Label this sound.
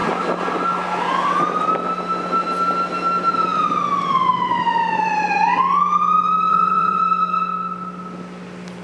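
police siren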